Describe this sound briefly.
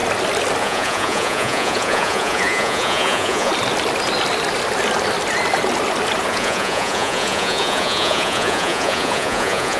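A stream rushing steadily over stones.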